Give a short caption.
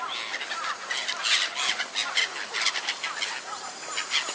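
A flock of gulls calling, many short cries overlapping continuously as the birds crowd in to be fed.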